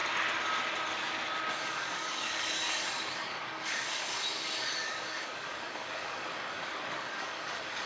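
Freight cars rolling past close by: a loud, steady rush of wheels on rail, with thin high-pitched wheel squeal over it for the first five seconds or so.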